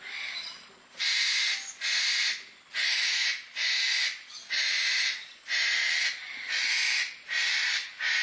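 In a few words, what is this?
bird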